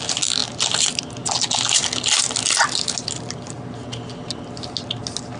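The wrapper of a 2016/17 SPx hockey card pack crinkling and crackling in the hands as it is torn open, for about three seconds. After that, only a few faint ticks of the card being handled.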